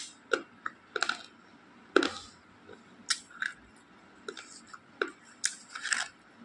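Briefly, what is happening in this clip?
Slate pencil being bitten and crunched between the teeth.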